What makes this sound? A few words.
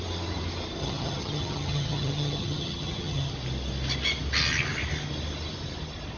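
rumble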